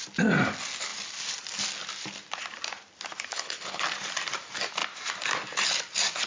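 Plastic packaging crinkling as bubble wrap and an anti-static bag are handled, with one louder short handling noise about half a second in. From about two and a half seconds the crackle thickens into a dense run of sharp crinkles as the anti-static bag is turned over in the hands.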